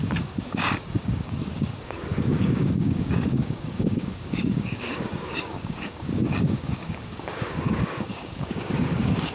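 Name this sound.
horse hooves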